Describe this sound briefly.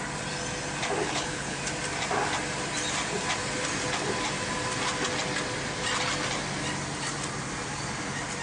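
A monorail train runs on its elevated beam amid city traffic noise, with a steady low hum.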